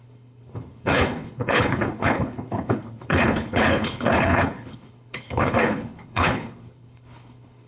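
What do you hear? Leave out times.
Clicks and light clatter of a plastic drill case's latches being opened and the tools inside being handled.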